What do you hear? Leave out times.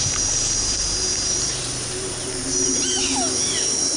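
Tropical forest ambience: a steady high-pitched insect drone that fades and returns.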